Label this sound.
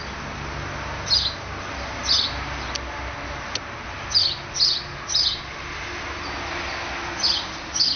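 bird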